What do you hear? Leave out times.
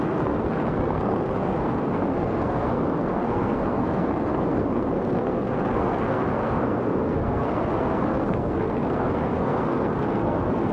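Steady rush of airflow over the microphone of a camera mounted on a hang glider in flight.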